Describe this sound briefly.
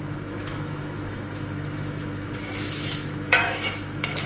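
A knife slicing cooked meat on a plastic cutting board in quick clicking strokes over a steady high-pitched whine.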